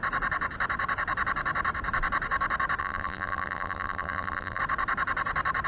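SB7 spirit box sweeping rapidly through radio stations, giving a fast, even chopping of radio static with no pauses.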